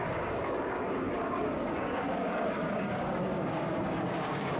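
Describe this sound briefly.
Saab 37 Viggen jet fighter flying a display pass overhead, its Volvo RM8 turbofan engine a loud, steady rumble.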